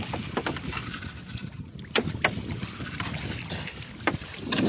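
Water sloshing against a small wooden outrigger canoe on the sea, with wind on the microphone and a few sharp knocks. There is a louder rush of noise near the end.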